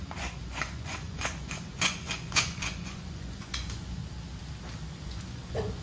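Kimchi fried rice crackling in a hot wok: irregular sharp pops, about three a second for the first three seconds, then only a few.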